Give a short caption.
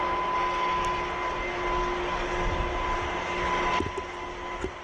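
Train rolling on the rails.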